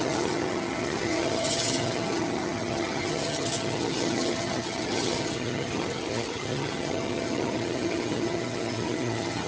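Vacuum cleaner running steadily on carpet, its motor giving a constant hum. Three brief crackles, about one and a half seconds in, about three and a half seconds in and near the end, are typical of grit crunching up the wand.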